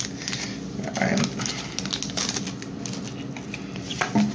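Foil wrapper of a Pokémon card booster pack crinkling as it is opened and the cards are slid out, with scattered sharp crackles and one louder snap about three and a half seconds in.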